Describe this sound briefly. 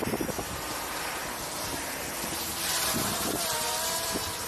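Dragonfly KK13 quadcopter's brushless motors and propellers whining from a distance, the pitch wavering as it manoeuvres.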